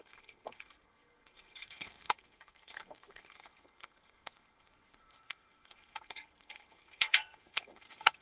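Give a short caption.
Scattered light clicks, taps and rustles of anti-slip traction tape being handled and laid out on a steel motorcycle lift deck, with small objects clinking as they are set down.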